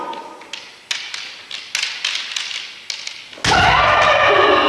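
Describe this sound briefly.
Kendo practice: a shouted kiai fades out.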